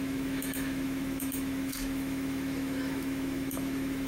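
Computer mouse clicks, about five short, sharp clicks at irregular spacing as faces are selected one by one. A steady low electrical hum runs underneath.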